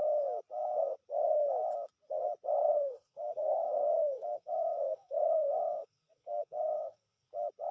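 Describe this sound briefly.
Spotted doves cooing over and over, one coo following another with hardly a pause.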